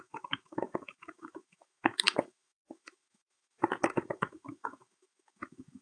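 Computer keyboard being typed on: faint runs of quick key clicks broken by short pauses.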